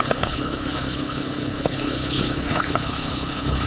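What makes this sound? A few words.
boat motor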